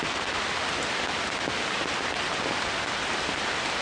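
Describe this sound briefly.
Steady rain falling, with frequent sharp clicks of individual drops landing close by.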